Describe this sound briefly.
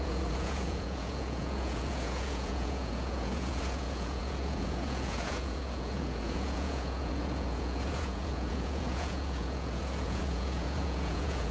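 Carpet extractor wand and vacuum hose running, a steady rush of suction as hot-water extraction is done on carpet.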